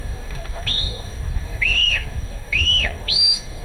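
A shepherd's whistle giving commands to a working sheepdog: a run of about five short, clean whistle notes, some rising and falling in an arch, two lower ones in the middle followed by a higher one. Under them is a low rumble.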